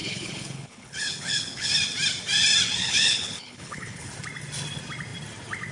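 Newborn macaque giving a quick string of short, high-pitched squeaks, about three a second, followed by a few fainter thin chirps.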